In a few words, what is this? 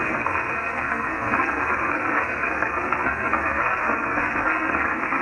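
static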